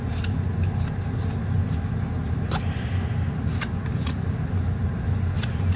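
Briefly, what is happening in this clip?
Pokémon trading cards being handled, each card slid off the front of a stack and tucked behind, paper card stock scraping and flicking.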